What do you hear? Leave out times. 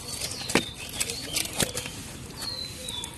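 A fish flapping and slapping on wet mud and dry leaves while it is pulled from its hole and grabbed by hand: a run of irregular sharp slaps and rustles. Faint bird chirps are heard behind it.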